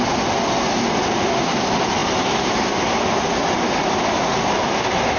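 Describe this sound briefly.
Great Western Railway InterCity 125 (HST) with Class 43 diesel power cars running through the station at speed without stopping: a loud, steady rush of wheels and engines.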